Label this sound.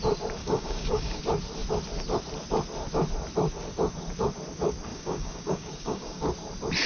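dog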